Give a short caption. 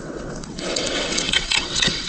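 Fly reel clicking as it is worked.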